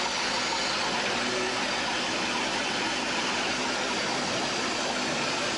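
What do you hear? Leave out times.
Boat's starboard inboard engine idling steadily, heard up close inside the engine compartment; a loud, even running noise with no change in speed.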